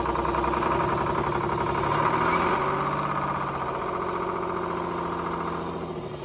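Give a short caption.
Detroit Diesel 6-71 two-stroke diesel engine running after being freed of stuck injectors.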